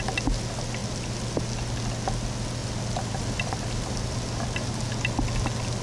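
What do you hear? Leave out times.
Steady rain falling, with scattered drops ticking close by and a steady low hum underneath.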